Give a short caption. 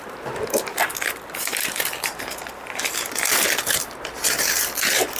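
Packaging crinkling and rustling in irregular handling noises as a kitchen mat is unwrapped.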